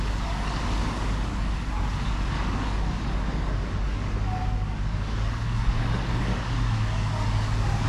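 Vehicle engine idling with a steady low hum while standing still, with a brief low thump about five and a half seconds in.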